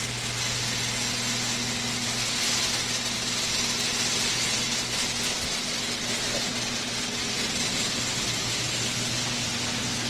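Electric garage door opener running as it raises a sectional garage door: a steady motor hum under an even mechanical whir.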